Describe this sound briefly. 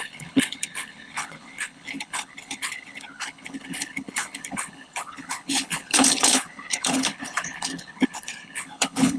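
Scattered light clicks and taps of circuit boards and ribbon cables being handled and fitted into a sheet-metal monitor chassis.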